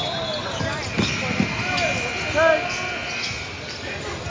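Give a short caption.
Basketball game sounds in a gym: the ball bouncing, sneakers squeaking on the hardwood court and players' and spectators' voices.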